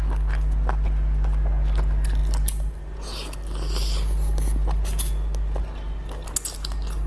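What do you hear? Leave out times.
Close-up biting and chewing of a soft steamed dumpling, with short wet mouth clicks and smacks scattered through, over a steady low hum.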